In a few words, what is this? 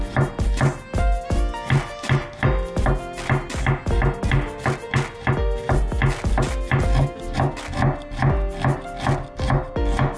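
knife chopping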